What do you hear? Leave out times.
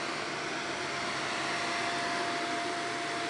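Shark corded upright vacuum cleaner running steadily while pushed over carpet: a continuous rush of air with a steady whine.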